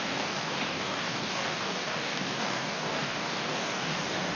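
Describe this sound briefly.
Steady rain falling: an even, unbroken hiss of many drops at a constant level.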